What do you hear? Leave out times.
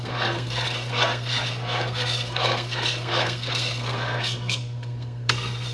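A spoon stirring and scraping round the inside of a metal stockpot, in quick repeated strokes against the bottom and sides, as a thickening cornstarch-and-coconut-milk pudding (maja blanca) is stirred on the heat.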